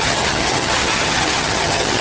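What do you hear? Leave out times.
Steady, even hiss like static, with no distinct clinks, knocks or rhythm standing out of it.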